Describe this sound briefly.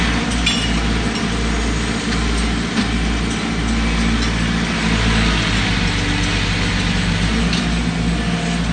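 A compact tractor's engine running as it drives across the yard, with its engine speed swelling and easing a few times. Faint clicks come through over it.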